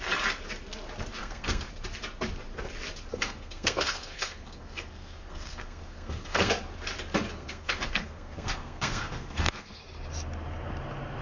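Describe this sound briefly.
Irregular clicks, taps and rustling of clothing and hands working close to the microphone beside a bus driver's seat.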